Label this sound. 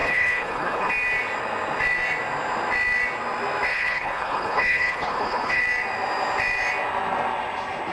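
reversing beeper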